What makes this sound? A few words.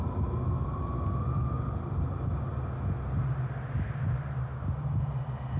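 rumble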